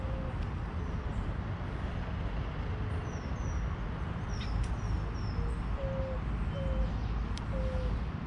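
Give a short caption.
Birds chirping.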